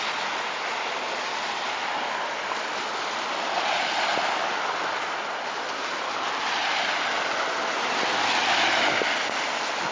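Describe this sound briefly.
Steady rain hiss.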